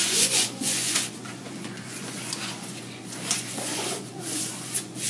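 A hand smoothing an adhesive vinyl backsplash panel flat against a wall, making irregular soft rubbing swipes.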